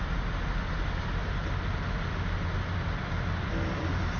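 Semi-truck's diesel engine running with a steady low drone that does not change.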